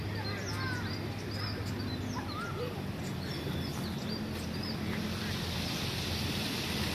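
Outdoor garden ambience: small birds chirping briefly, mostly in the first half, over a steady low hum. About five seconds in, a high, even hiss comes up and holds.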